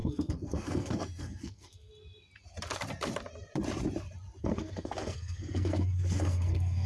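Clear plastic packaging crinkling and rustling in short bursts as boxed table-fan parts and the wire fan guard are handled, with one sharp click a little before halfway. A low steady hum comes in near the end.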